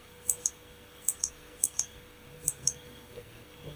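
Computer mouse button clicked four times, each click a faint quick double tick of press and release, roughly one click every two-thirds of a second, as numbers are entered on an on-screen calculator.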